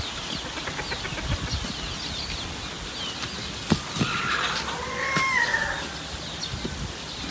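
A rooster crows once, about four seconds in. Faint high chirping runs under it, with a few low knocks, the loudest one near the start.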